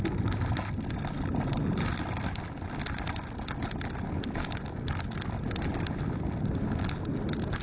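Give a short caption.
Mountain bike riding fast down a dirt forest trail: a steady low rolling rumble from the knobby tyres and air on the bike-mounted camera, with many small knocks and rattles as the bike jolts over the bumps.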